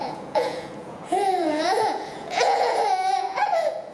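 A toddler laughing delightedly in about three bursts, high-pitched and wavering, the longest near the end.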